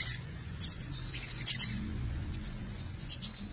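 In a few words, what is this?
songbird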